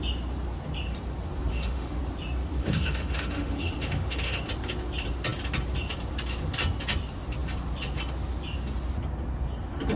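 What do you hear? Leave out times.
Handling noise of yellow 12/2 Romex cable and a cable clamp being worked into a metal electrical ceiling box: irregular clicks, scrapes and knocks of metal and plastic.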